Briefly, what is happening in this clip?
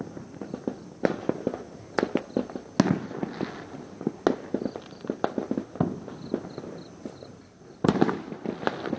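Many fireworks bursting at once: a continuous, irregular run of bangs and crackles overlapping each other, with no let-up.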